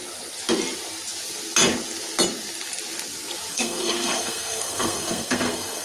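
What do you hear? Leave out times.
Spinach pakoras deep-frying in hot oil in a metal kadhai with a steady sizzle, while a perforated metal slotted spoon turns them and clinks against the pan several times.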